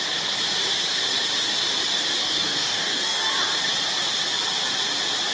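Steady, high-pitched drone of forest insects, even and unbroken.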